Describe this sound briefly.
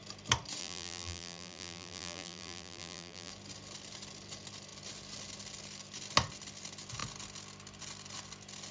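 Oil heating in a nonstick pot with a faint sizzle as peeled potato slices are laid into it, with a few sharp knocks against the pot over a steady low hum.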